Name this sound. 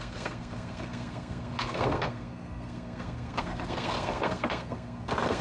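plastic liner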